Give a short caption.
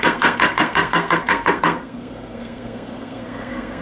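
Kitchen knife chopping onion on a cutting board.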